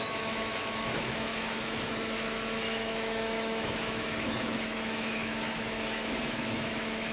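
Horizontal hydraulic cardboard baler running: the steady hum of its electric motor and hydraulic pump, with a constant low tone over a mechanical hiss.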